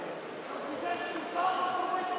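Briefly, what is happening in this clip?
Voices shouting and calling out in a large, echoing sports hall.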